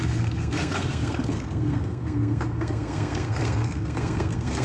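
Thick slate pencils clicking and rattling against one another as a hand stirs through a heap of them, in irregular clusters over a steady low hum.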